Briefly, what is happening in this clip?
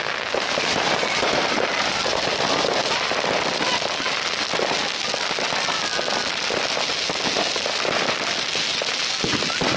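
Class 2 consumer fireworks going off.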